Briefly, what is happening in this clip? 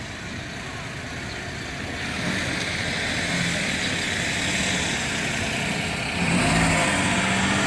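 Road traffic.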